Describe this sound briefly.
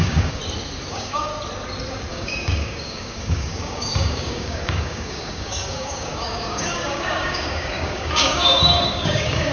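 A basketball bouncing on a hardwood court in a large, echoing sports hall: a run of short low thuds through most of the stretch, with players' and spectators' voices at intervals.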